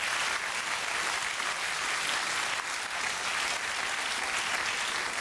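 Studio audience applauding: dense, steady clapping that fades away near the end.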